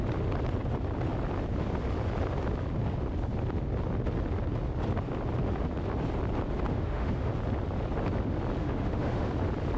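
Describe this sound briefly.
Steady low rumble of a moving vehicle with wind buffeting the microphone, unchanging throughout.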